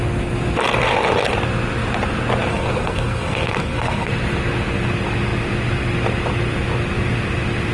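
Ice cubes clattering and crunching in a plastic bowl as golden retriever puppies paw and mouth at them: a loud rattle about half a second in lasting under a second, and a shorter one about three and a half seconds in.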